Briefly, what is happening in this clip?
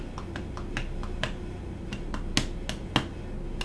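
Scattered, irregular light clicks and taps of plastic keyboard parts.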